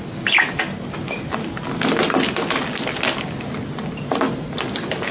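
Budgerigar bathing in a shallow plastic tub of water: irregular bursts of splashing and pattering as it dips and flutters in the water, with a short chirp about half a second in.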